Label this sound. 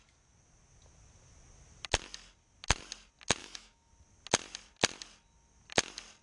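airsoft rifle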